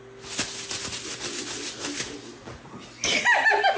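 A person laughing: breathy, held-in snickering at first, then a loud, high-pitched rapid giggle from about three seconds in.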